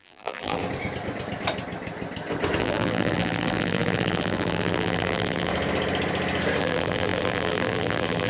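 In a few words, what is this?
lawn mower engine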